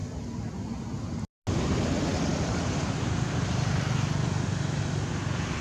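Steady, loud rumbling outdoor background noise with no distinct events, like distant road traffic. It cuts out completely for a moment about one and a half seconds in and comes back a little louder.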